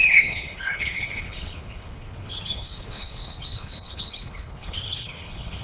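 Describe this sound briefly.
Songbirds singing.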